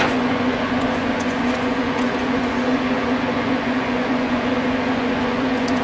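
Steady mechanical hum, one low tone with a fainter tone above it, with a few faint small clicks from handling wire terminals.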